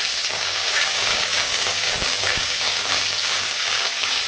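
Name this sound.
frying oil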